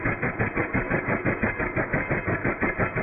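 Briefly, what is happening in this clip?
Needle scaler hammering on the cast iron dial of a clock, stripping off old paint.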